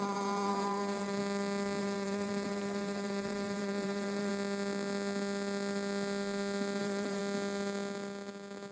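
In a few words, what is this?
RF meter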